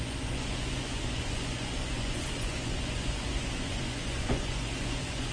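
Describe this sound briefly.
Steady room noise.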